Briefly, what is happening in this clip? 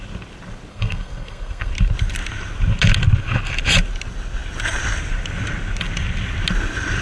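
Snowboard sliding and carving on packed snow: a continuous scraping rush with wind on the microphone, broken by many sharp knocks and clatters.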